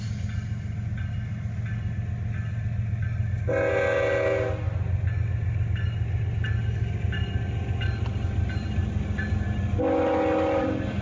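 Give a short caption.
CSX freight train's diesel locomotives rumbling steadily, louder as they draw close, with three blasts of the locomotive's air horn.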